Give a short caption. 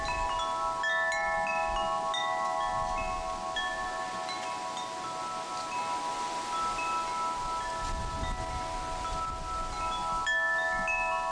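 Wind chimes ringing: many metallic notes struck at irregular moments, each ringing on and overlapping the others, over low gusts of wind rumbling on the microphone.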